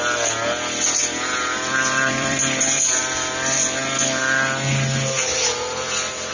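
Backpack two-stroke brush cutter running under load while cutting grass and weeds. Its engine note wavers in pitch and sags a little about two-thirds of the way through, with short sharp clicks scattered throughout.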